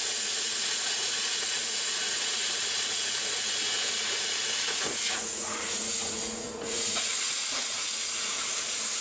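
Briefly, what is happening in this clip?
Handheld plasma cutter cutting 14-gauge sheet steel.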